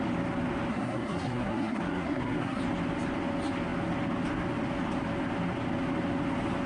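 Steady machine hum with one constant mid-pitched tone running through it.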